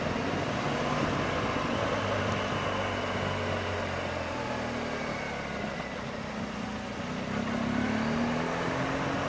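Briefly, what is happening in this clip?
BMW R1200GS Adventure motorcycle's boxer-twin engine running on a mountain road, its revs rising and falling with throttle and gear changes.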